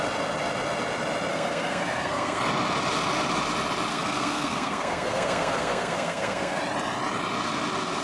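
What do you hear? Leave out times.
A small butane pencil torch burning with a steady hiss and a faint high whistle.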